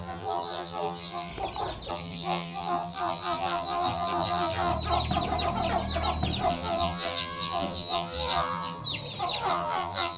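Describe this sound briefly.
Domestic hen clucking a low, repeated "gog gog gog", the call it makes when settling down to roost.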